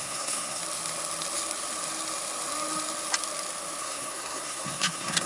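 Pork belly chunks sizzling as they brown in a frying pan, with a steady faint tone running underneath. A few sharp clicks come near the end.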